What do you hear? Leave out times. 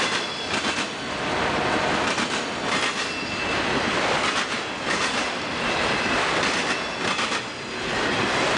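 Freight train's autorack cars rolling past, their wheels banging over a railroad diamond crossing in rapid, uneven clacks. Short high-pitched wheel squeals come and go.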